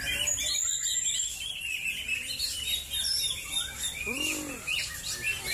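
Several caged greater green leafbirds (cucak hijau) singing at once in a contest, with dense overlapping chirps and whistles and one high drawn-out whistle about half a second in. About four seconds in, a lower call rises and falls.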